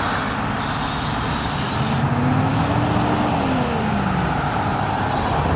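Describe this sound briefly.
Road traffic passing close by: cars, a bus and trucks going past in a steady stream.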